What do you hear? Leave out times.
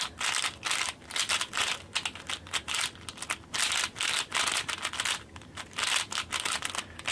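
A Meiying 3x3 speed cube, lubed with DNM-37, turned quickly right at the microphone: clusters of fast clicking, scratchy layer turns with short pauses between them.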